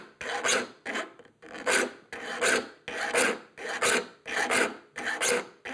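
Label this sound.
saw file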